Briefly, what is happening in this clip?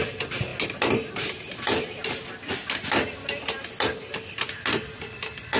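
Steel wrenches clicking and clinking on a scooter's rear axle nut as it is worked loose to take the wheel off: sharp separate metallic clicks, sometimes two or three close together, with short gaps between.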